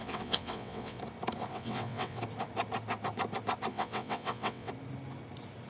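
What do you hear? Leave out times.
A few sharp metal clicks as the threaded adjuster screw of a Stanley 220 block plane is seated in the cast-iron body.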